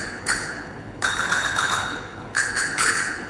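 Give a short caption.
About six sharp strikes in an irregular rhythm, each ringing on with a bright, steady tone that slowly fades.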